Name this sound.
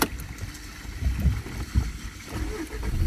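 diesel engine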